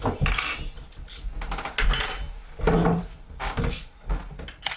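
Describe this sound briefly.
Cutlery and dishes clinking and knocking around a laid breakfast table, in short irregular clinks.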